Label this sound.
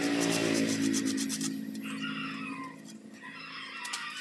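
hand saw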